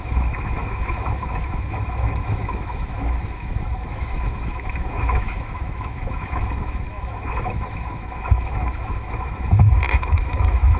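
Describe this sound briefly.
Wind buffeting the microphone over water rushing and splashing along the hull of a Melges 24 sailboat under way.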